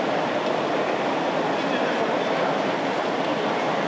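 Steady background noise of open microphones in a large legislative chamber, with faint indistinct voices.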